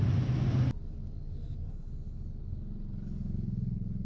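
Busy street-market noise that cuts off abruptly about a second in, giving way to the steady low rumble of a car's cabin.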